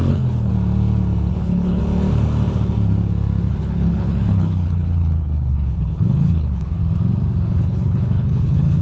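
2006 Ducati Monster 620's air-cooled L-twin engine running steadily as the motorcycle is ridden slowly, with a few brief rises and falls in engine speed about five and a half to six and a half seconds in.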